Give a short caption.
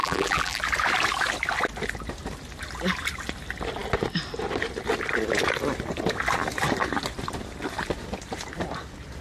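Wet mud and muddy water being worked by hand in a perforated plastic basket over a bucket: sloshing, dribbling and splashing, with many small knocks and clicks.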